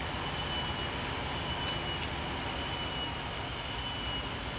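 Steady outdoor background noise: a low rumble and an even hiss, with a faint, thin high-pitched tone held through most of it.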